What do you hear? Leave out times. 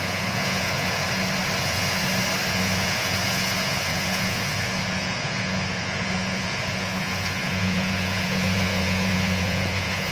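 Kubota DC-70 combine harvester running steadily as it cuts rice: a constant low engine hum with even mechanical noise above it.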